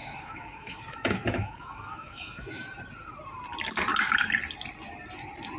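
Thin rice batter pouring and dripping from a plastic measuring cup into a plastic bowl, with a louder splash of liquid about four seconds in. A faint siren wails slowly up and down in the background.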